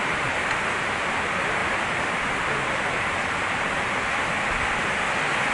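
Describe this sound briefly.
A steady, even hiss like static, unchanging throughout.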